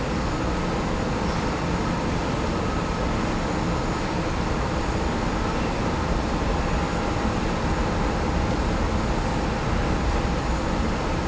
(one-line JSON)
{"title": "Lisbon, Portugal - Nearly empty terminal", "date": "2021-12-14 07:00:00", "description": "Early morning at a nearly empty part of the terminal. From outside we can listen to luggage carts and one aeroplane taxing to gate. TASCAM DR-40X on AB.", "latitude": "38.77", "longitude": "-9.13", "altitude": "104", "timezone": "Europe/Lisbon"}